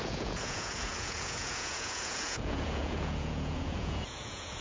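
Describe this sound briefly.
Heavy rain pouring.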